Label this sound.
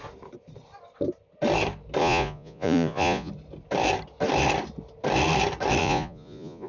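sewing machine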